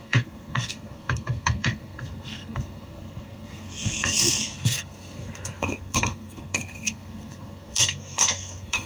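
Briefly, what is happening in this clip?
Acrylic painting work: short scratchy strokes of a painting tool across the painting surface, about half a dozen spread through the stretch, amid many small taps and clicks.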